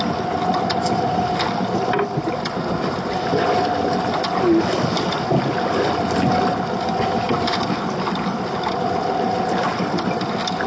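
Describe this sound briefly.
Small boat's engine idling steadily, a constant tone under the noise.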